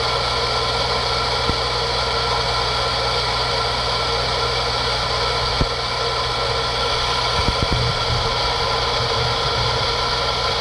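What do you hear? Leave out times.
Goulds water pump running steadily against a shut-off outlet, a constant hum: it is deadheading, building pressure toward its maximum.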